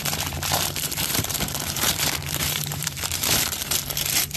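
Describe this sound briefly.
Clear plastic polybag crinkling and rustling in the hands as it is worked open.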